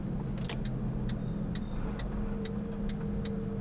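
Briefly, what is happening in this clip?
Delivery lorry's diesel engine running while driving in city traffic, heard from inside the cab, with scattered cab rattles and clicks.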